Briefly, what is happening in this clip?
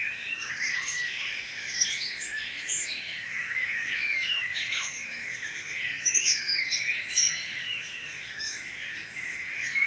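Pre-dawn chorus of many songbirds singing at once from all sides, a dense overlapping tangle of chirps and trills.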